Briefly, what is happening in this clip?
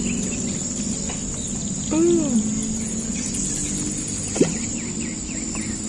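Steady, high-pitched insect drone.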